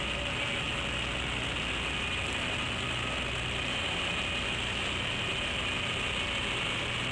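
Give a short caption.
Diesel engines of Claas Lexion 660 combine harvesters running steadily as the machines drive past.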